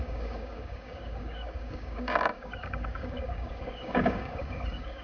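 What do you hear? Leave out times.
Water rushing along the hull of a sailing yacht under way, with wind rumbling on the microphone.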